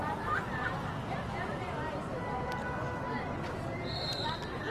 Cachoeira, Bahia, Brazil - Em frente a Universidade Federal do Recôncavo da Bahia - UFRB
Sexta-feira, cinco da tarde, fim de aula. Estou em frente a UFRB olhando e ouvindo os transeuntes e veículos passar.
Gravado com um simples Sony ICD PX312.